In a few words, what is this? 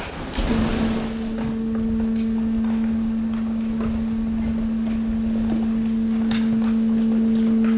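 waste compactor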